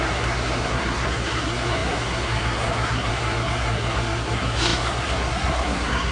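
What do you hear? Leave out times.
Steady hum and hiss of running aquarium-system equipment, pumps and fans, with a fast low throbbing pulse and a few steady tones.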